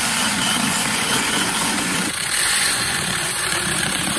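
Cordless mini chainsaw running steadily under load, its chain cutting through a small log without stalling. Its battery pack has been rebuilt with 3000 mAh 18650 lithium cells.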